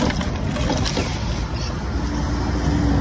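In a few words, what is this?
traffic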